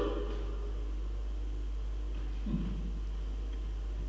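Hall room tone with a steady low hum. The tail of a cough fades out at the start, and there is one faint short sound about two and a half seconds later.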